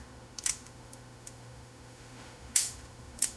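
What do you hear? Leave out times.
Scattered sharp clicks and taps of a small plastic Walkman case and AA battery being handled, pressed and fitted, over a faint steady hum. The battery and case are being worked to make contact, which is suspected to be poor.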